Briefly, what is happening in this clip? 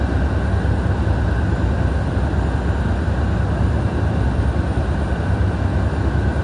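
Steady aircraft turbine noise on an airport apron: a low rumble with thin, steady high whine tones over it.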